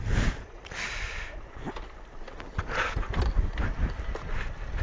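Suzuki VanVan 125 motorcycle going down a steep, bumpy grassy track, with irregular knocks and rattles as it rides over the rough ground.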